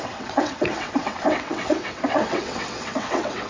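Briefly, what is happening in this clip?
A litter of 23-day-old puppies nursing: a busy run of small smacking suckling clicks and brief high squeaks and whimpers, with the mother dog panting.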